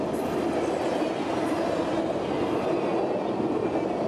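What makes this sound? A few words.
steam train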